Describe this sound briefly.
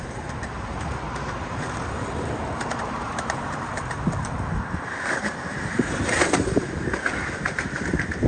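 Wind buffeting the microphone: a steady low rumble that grows louder.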